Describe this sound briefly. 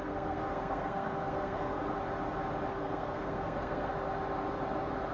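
A ship's machinery running, a steady drone with a constant hum that does not change.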